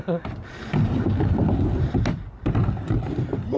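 Skateboard wheels rolling on a ramp, a low steady rumble, with two sharp clacks of the board or trucks, about two and three seconds in.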